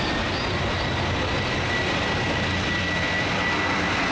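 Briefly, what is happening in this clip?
Jet airliner engines running at high power.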